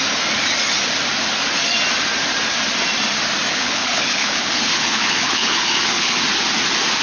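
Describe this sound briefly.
Steady rushing of falling water.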